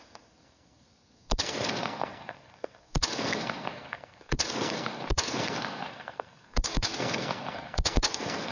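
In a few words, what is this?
rifle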